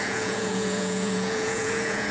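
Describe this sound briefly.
Bissell PowerForce bagged upright vacuum cleaner running steadily while pushed back and forth over carpet.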